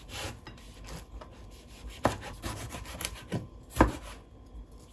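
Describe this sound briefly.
Ceramic kitchen knife slicing tomatoes on a cutting board.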